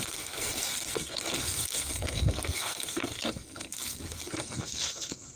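Dry grass crackling and rustling as someone walks through it, the stalks brushing past, with a sharp crackle about three seconds in; it goes quieter near the end.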